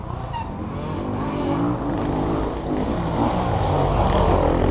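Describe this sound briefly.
Off-road motorcycle engines revving up and down on a dirt track.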